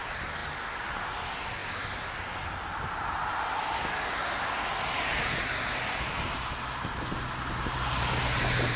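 Road traffic with motor vehicles going by, over wind rumbling on the microphone. A vehicle's engine hum comes in about two-thirds of the way through and is loudest near the end.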